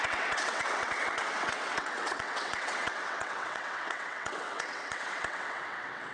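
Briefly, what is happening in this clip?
Applause.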